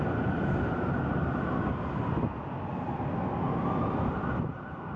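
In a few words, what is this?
siren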